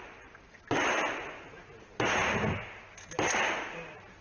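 Pistol shots, four of them about 1.2 seconds apart, each sharp crack followed by a ringing decay of about a second.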